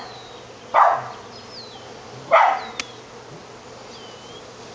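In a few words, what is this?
dog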